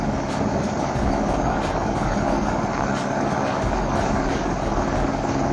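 Helicopter hovering overhead with a bundle of logs slung on a longline, its engine and rotor running steadily and loudly.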